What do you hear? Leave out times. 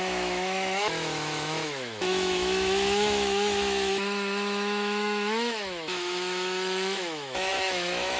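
Small Stihl top-handle two-stroke chainsaw cutting into a wooden log, running at high throttle with its pitch dropping and climbing back several times as the throttle is eased and opened between cuts.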